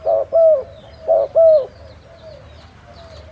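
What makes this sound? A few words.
dove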